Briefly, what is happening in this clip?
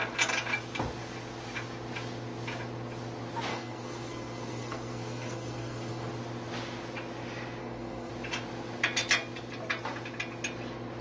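Scattered sharp metallic clinks and taps of brake parts and hand tools being handled as a brake caliper is worked on, over a steady low hum.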